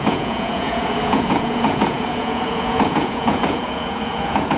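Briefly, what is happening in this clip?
A JR West 700 series Rail Star shinkansen running slowly alongside the platform, its wheels clicking steadily over the rail with a held motor whine. It grows louder as the train comes close.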